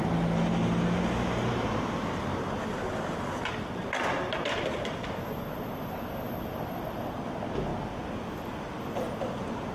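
Steady city street and traffic noise, with a low rumble in the first couple of seconds. About four seconds in comes a quick cluster of sharp skateboard clacks as the board hits the pavement, and a lighter click follows a few seconds later.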